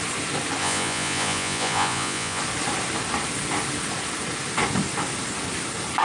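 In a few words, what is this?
frying food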